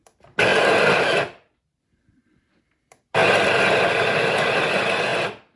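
Wilfa Svart electric burr coffee grinder grinding coffee beans on its finest setting, running twice: a short run of about a second, then, after a pause of nearly two seconds, a run of about two seconds. Both runs are well short of the 10 seconds set on the timer.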